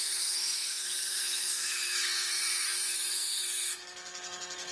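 Chef's Choice EdgeSelect 120 electric knife sharpener grinding a thick knife blade drawn through one of its slots: a loud, hissing rasp of steel on the abrasive wheels over the steady hum of the motor. The grinding stops about four seconds in, leaving the motor running on its own.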